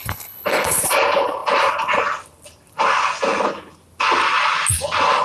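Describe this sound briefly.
Handling noise from a phone being moved and rubbed against hair and skin.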